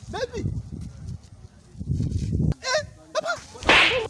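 Several short, honk-like cries that waver up and down in pitch, with a burst of low rumbling noise about two seconds in and a louder burst near the end.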